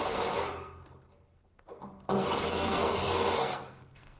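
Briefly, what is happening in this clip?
Cordless drill drilling holes in the lathe's metal chip guard.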